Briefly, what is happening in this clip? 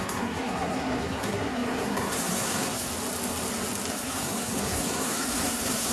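Chopped onions sizzling in hot oil with mustard seeds and urad dal in a frying pan.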